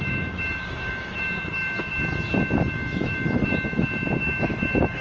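Railroad crossing warning bell ringing steadily while a train approaches, over a low rumble, with a few low thumps in the second half.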